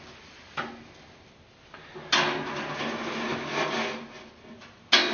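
Screwdriver grinding and scraping against a screw on a gas barbecue's igniter inside the metal firebox, in three bouts: a short one, a longer one in the middle, and a loud one near the end with a sharp click.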